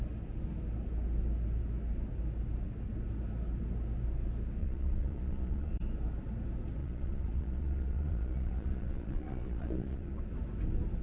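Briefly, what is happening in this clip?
Enoshima Electric Railway electric train running along the track, heard from inside the car: a steady low rumble of wheels on rails and running gear.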